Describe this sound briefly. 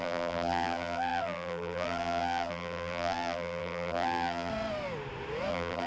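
FPV racing quadcopter's brushless motors whining.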